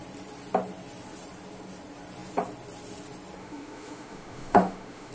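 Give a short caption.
A hand knocking against a glass mixing bowl while kneading dough: five short, sharp knocks at uneven intervals.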